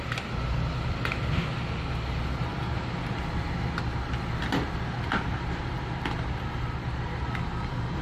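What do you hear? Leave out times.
Vehicle engine running steadily at idle.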